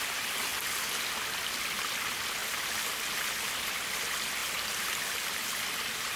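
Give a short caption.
Shallow river water running and rippling over a gravel bed: a steady, even rushing.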